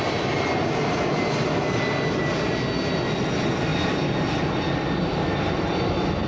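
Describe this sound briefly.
Boeing 747-400 jet engines during taxi.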